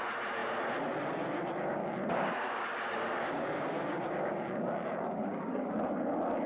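Loud, steady jet engine noise of a MiG-21 fighter flying overhead.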